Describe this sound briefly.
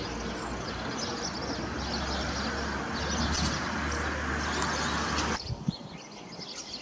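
Small songbirds chirping and twittering throughout.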